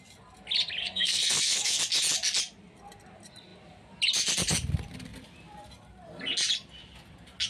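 Budgerigars calling in a clay-pot nest: harsh, rapid, scratchy chattering in two loud bursts, one about a second in and one about four seconds in, and a shorter call near the end.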